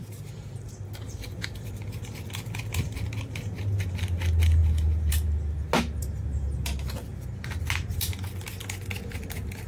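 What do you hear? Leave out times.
A screwdriver working the screws out of a plastic cordless-tool battery pack case, with sharp plastic clicks and knocks as the case is handled and its cover is pried off.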